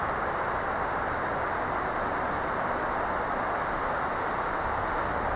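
Steady rushing of wind through a spruce forest, with a low rumble coming in near the end.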